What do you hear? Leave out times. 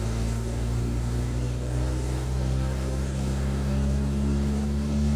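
The 1957 Škoda 440 Spartak's four-cylinder engine running under load while driving, heard from inside the cabin.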